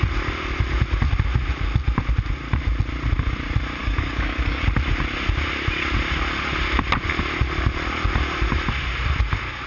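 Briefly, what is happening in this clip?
Honda ATC350X three-wheeler's single-cylinder engine running as it rides along, its revs rising and easing off repeatedly, with wind buffeting the microphone and occasional clatter.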